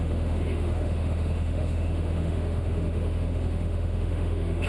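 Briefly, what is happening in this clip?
Single-engine light aircraft's piston engine idling on the ground, heard from inside the cabin.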